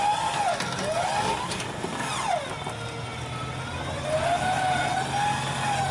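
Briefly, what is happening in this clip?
Toyota FJ Cruiser's 4.0-litre V6 engine revving up and down in repeated throttle blips as the truck crawls over rocks, with a steadier low drone between the revs.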